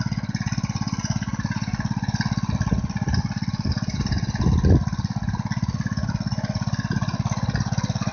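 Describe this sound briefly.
1963 Gravely Model L walk-behind tractor's single-cylinder engine running steadily as the tractor drives across the lawn pulling a riding sulky.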